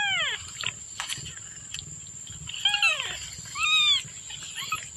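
Twelve-day-old kittens mewing: three short, high mews that each rise and fall in pitch, the first at the start and two more close together about three and four seconds in.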